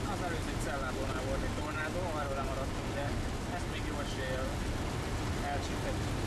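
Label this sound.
car interior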